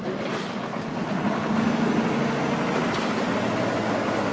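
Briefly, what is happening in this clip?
Machinery engine running steadily nearby, a loud, dense mechanical noise with a faint steady low tone under it.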